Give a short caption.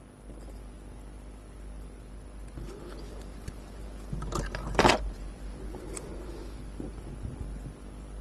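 Small handling noises of delicate watch work: faint clicks of tweezers and fingertips on a watch movement and its holder.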